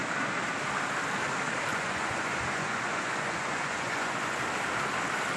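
Steady sound of a rocky stream's water running over stones.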